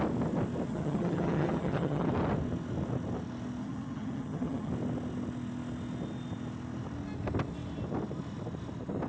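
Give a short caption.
Road noise from inside a moving vehicle.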